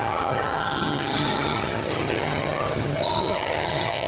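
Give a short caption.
Squash balls striking court walls, sharp irregular knocks echoing around a large hall, over the chatter of voices.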